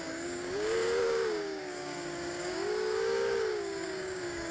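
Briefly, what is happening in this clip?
QAV250 racing quadcopter's brushless motors and propellers whining, picked up by the camera riding on the quad.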